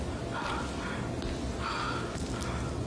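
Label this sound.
breathing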